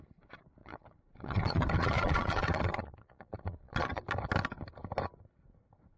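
Clicking and tapping of a dog's claws on a hard tile floor, picked up by a camera worn on the dog. About a second in, a loud scraping, rubbing rumble on the camera lasts about a second and a half, followed by a quick run of sharp clatters.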